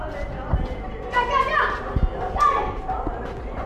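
Brief high-pitched voices calling out twice, with a couple of dull footstep thumps.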